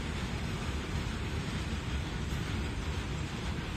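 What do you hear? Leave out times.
Goods train of hopper wagons rolling past at close range: a steady rumble and rattle of wagon wheels on the rails.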